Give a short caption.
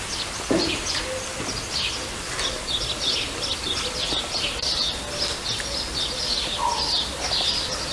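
Small birds chirping steadily, a quick stream of short high calls.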